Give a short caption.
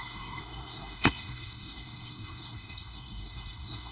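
Insects chirping steadily in a high, even drone around a burning wood fire.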